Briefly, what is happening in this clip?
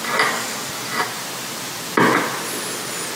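A few sharp clicks and knocks at uneven intervals against near silence.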